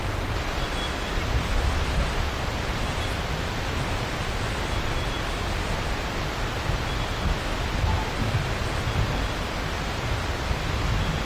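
Steady hiss and low rumble of a large terminal hall's ventilation, with a faint short high beep recurring about every two seconds.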